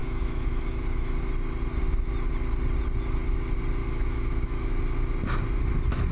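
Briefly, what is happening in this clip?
Touring motorcycle cruising at steady highway speed: an even engine drone under heavy wind rumble on the bike-mounted camera's microphone.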